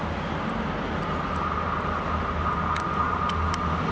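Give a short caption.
Two converted diesel railbuses running together as a work train through a yard.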